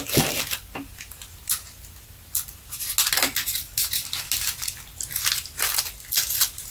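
Tags being popped and pulled off artificial rose stems, with the fabric flowers and plastic leaves rustling: a scatter of short clicks, snaps and crinkles at uneven intervals.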